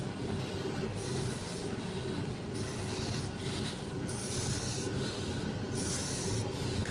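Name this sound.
treadmill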